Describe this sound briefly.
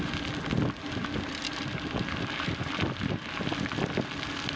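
Bicycle riding along a trail, heard from on the bike: a steady crackling rolling noise full of small clicks and rattles from the tyres on the path surface.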